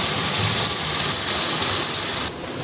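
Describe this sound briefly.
Rice boiling hard in a wide pan of water.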